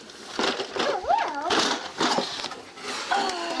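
High-pitched children's voices, wavering up and down, with a few light knocks.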